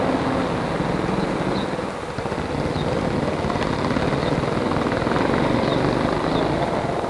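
A motor car's engine running steadily.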